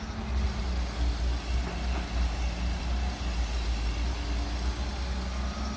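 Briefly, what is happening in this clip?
Caterpillar 320C hydraulic excavator's diesel engine running under load as it digs, a steady low rumble that rises and falls with the work.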